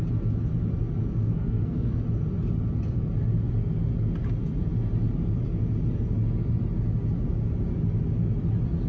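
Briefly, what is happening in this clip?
Steady low rumble of an Airbus A380's engines and rushing air, heard inside the passenger cabin during the climb after takeoff.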